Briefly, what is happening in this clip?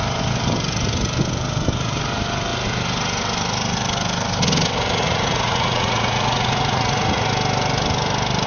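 Westwood ride-on lawnmower engine running steadily as the mower is driven around.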